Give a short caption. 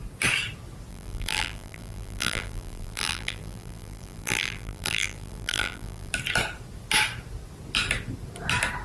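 A thin metal spoon stirring runny slime mix in a glass baking dish.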